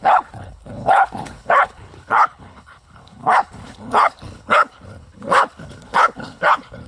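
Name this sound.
dog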